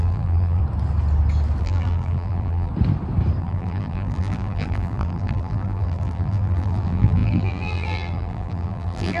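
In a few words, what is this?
wind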